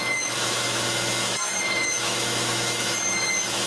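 Table saw running steadily, its blade cutting a notch in a maple block, with the cutting hiss rising and falling as the wood passes over the blade.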